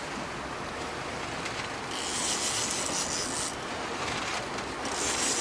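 Big-game fishing reel being worked during the fight with a giant trevally: low steady noise with two stretches of hiss, about two seconds in and again near the end.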